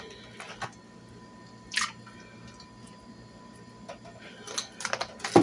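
Handling noises of a clear plastic meat package: scattered clicks and crinkling as raw chicken thighs are tipped from it into a slow cooker, with a short burst about two seconds in and the loudest run of crackling near the end.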